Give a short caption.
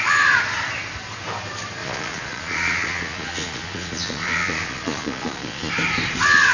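Crows cawing on and off, each harsh call falling in pitch, with a few faint taps.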